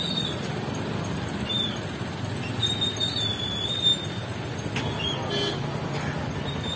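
Street traffic noise from passing vehicles, with a few brief high-pitched tones coming and going and a short sharp knock about three and a half seconds in.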